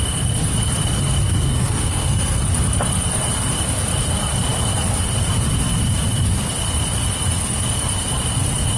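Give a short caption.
Night insects, crickets, chirring steadily in a thin high continuous trill over a high hiss.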